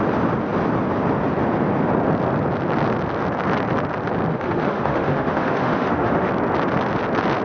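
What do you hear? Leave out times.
Skiing downhill at speed: steady rushing wind on the camera microphone, mixed with the hiss and scrape of skis on packed snow.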